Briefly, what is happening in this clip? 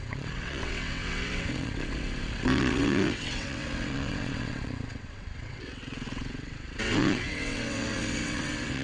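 KTM 690 SMC R supermoto's single-cylinder engine pulling away and accelerating hard, its revs rising in several runs that break off at gear changes.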